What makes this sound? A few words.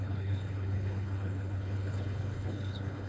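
bird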